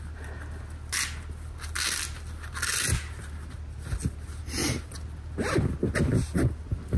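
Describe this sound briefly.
Zipper on a nylon tent carrying bag being pulled open in several short strokes, with fabric rustling.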